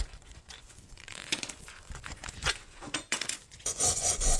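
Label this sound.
wire brush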